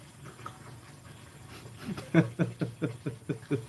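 A man laughing: a quick run of short laughs starting about halfway through, after a quieter stretch.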